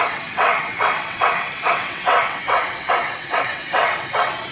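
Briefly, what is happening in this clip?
Youchoos sound file on a Bachmann D11 model steam locomotive's sound decoder, playing a steady beat of exhaust chuffs with steam hiss as the model runs.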